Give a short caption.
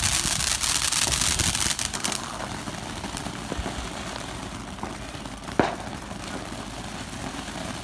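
Ground fountain fireworks spraying sparks with a steady hiss.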